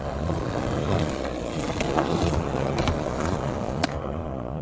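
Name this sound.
skateboard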